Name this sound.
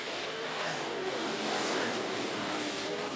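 race car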